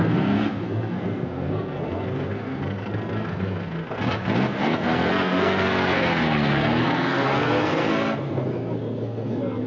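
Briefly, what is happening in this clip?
Engines of modified off-road 4x4 race vehicles revving again and again, each rev rising in pitch and falling back.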